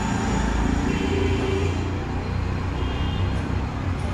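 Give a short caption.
Busy street traffic: a steady rumble of engines and tyres, with short high horn toots now and then.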